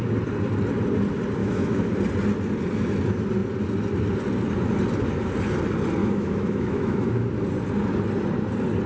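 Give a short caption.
A train rolling through a grade crossing.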